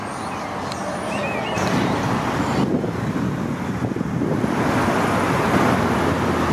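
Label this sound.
traffic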